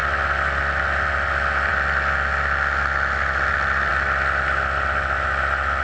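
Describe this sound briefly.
Paramotor engine and propeller running steadily in flight.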